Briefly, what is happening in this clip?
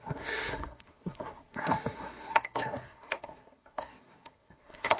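Locking pliers clamped on a snowmobile's speedometer cable fitting, turning it loose: irregular small metal clicks and scrapes.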